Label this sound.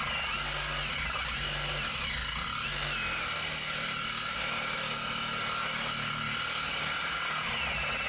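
reciprocating saw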